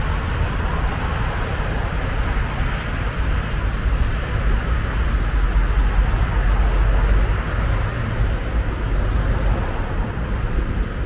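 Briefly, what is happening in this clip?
City street ambience.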